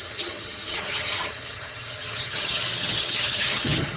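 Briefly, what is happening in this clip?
Kitchen tap running steadily, water pouring into the sink.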